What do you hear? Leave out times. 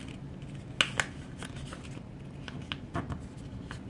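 A square of colored origami paper being folded and creased by hand: scattered crisp paper crackles and rustles.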